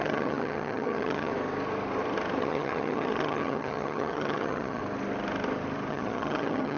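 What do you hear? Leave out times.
Magimix Patissier food processor motor running steadily with its mini bowl blade spinning, emulsifying egg yolk, mustard and oil into mayonnaise.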